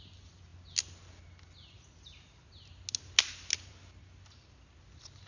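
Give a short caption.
Dry twigs snapping and clicking sharply, one crack after another, as thin sticks are broken and stacked for a campfire. Behind them, runs of quick, high, repeated chirps come and go.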